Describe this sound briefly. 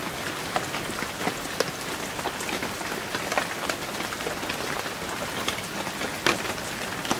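Steady rain falling: a fairly quiet, even hiss of drops with many small, quick ticks scattered through it.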